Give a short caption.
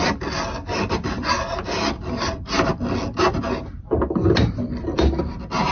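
Double-cut hand file rasping in repeated strokes across the cast iron of a bench plane's casting, taking metal off so a thicker replacement iron will fit.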